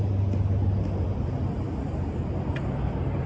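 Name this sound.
vehicle engine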